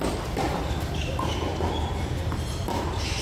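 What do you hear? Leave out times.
Tennis ball being struck and bouncing during play.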